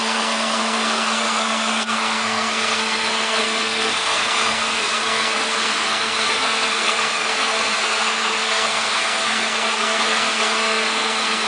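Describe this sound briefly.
Home-built CNC machine running its cutting spindle through a logo cut: a steady, loud motor whine over a continuous hiss.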